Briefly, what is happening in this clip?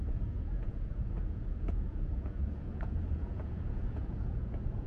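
City street ambience: a steady rumble of road traffic.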